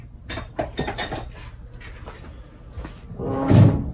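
Light metallic clicks and clinks of tools and shock parts being handled while the shock's inner tube is set into a shaft clamp, with a louder clatter about three and a half seconds in.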